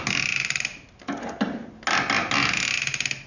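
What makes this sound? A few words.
ratchet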